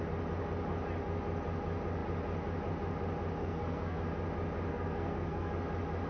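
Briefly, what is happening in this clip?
Diesel locomotive engine running steadily, a deep even hum with a fast pulse, heard close from the cab.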